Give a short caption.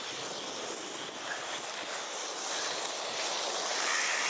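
Steady rushing and scraping of a fast slide down an icy snow crust.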